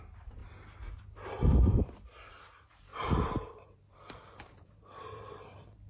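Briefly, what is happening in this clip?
A man breathing hard from exertion during bodyweight exercise.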